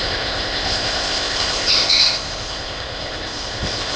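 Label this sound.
frying food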